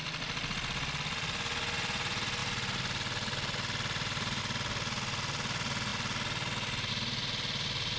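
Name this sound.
outboard motor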